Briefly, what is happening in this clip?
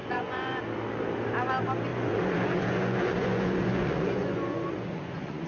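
A motor vehicle passing close by.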